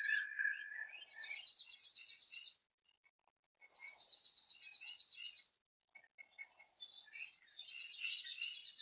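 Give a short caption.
Songbird singing.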